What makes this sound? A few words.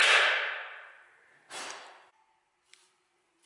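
wood scraping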